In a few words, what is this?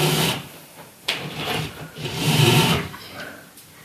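cable pulling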